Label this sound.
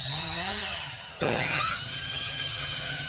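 miter saw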